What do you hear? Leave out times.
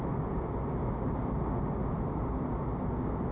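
Car cabin noise from driving at city speed.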